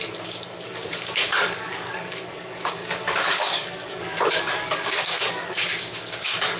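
Faux stainless-steel adhesive vinyl film and its paper backing crinkling and rustling in irregular bursts as they are handled and pulled around the edge of a refrigerator door.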